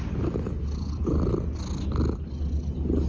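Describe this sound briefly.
Domestic cat purring right against the microphone, a steady low rumble.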